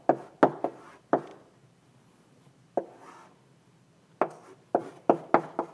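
Chalk writing on a blackboard: a string of sharp taps and short scrapes as letters are written. Four quick taps in the first second and a half, a near-quiet pause of about three seconds broken by a single tap, then a quicker run of taps near the end.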